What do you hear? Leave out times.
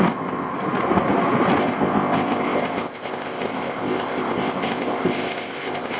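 Steady road and wind noise with a continuous rattle during a downhill ride on the vehicle carrying a metal front rack.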